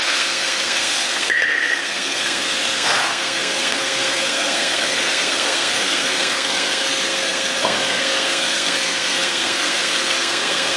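Fish and vegetable stir-fry sizzling steadily in a hot steel wok, with a metal spatula clinking against the wok once about one and a half seconds in.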